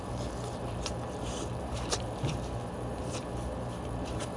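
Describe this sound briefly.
Eating sounds: chewing and hands working seafood and corn, with scattered sharp clicks and snaps of shell, over a steady low hum.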